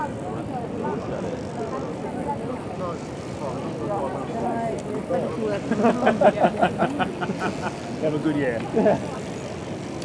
Barcelona - Sota el Banc
Under the Bench